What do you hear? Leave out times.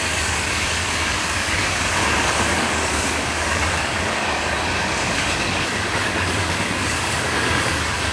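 Florida East Coast Railway freight train's cars rolling past close by: a steady loud rumble and rattle of steel wheels on rail, with scattered clacks of wheels over rail joints.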